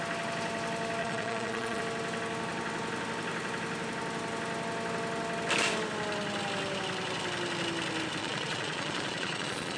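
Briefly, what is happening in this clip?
Engine driving an abaca decorticating machine, running steadily.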